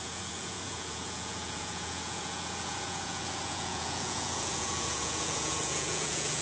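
A truck's engine running and growing louder as it approaches along the road, with a short high-pitched tone about a second long near the end.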